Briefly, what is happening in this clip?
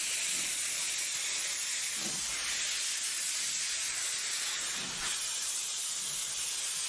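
Steam locomotive hissing steadily as steam vents from its open cylinder cocks.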